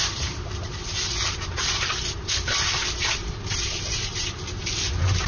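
Scratchy rustling and scraping of small parts and plastic packaging being handled on a workbench, in short irregular bursts, with a soft thump near the end.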